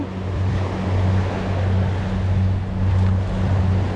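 Small waves breaking and washing up onto a sandy beach, with wind on the microphone and a steady low hum underneath.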